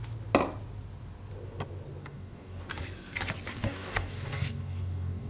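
Paper and card being handled and pressed down while gluing a card together: a sharp tap about half a second in, a few light ticks, then a short spell of paper rustling and scraping in the middle, over a low steady hum.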